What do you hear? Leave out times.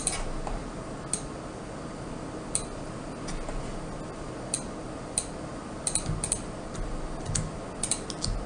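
Irregular sharp clicks of a computer mouse and keyboard, about twenty scattered through the stretch, over a low steady room hum.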